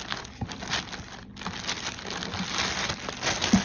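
A clear plastic poly bag crinkling and rustling as hands open it and pull folded fabric out, with a brief lull about one and a half seconds in.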